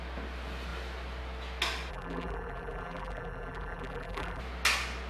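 Two sharp metallic clacks of a drywall knife against a mud pan, one about two seconds in and a louder one near the end, over a steady low hum.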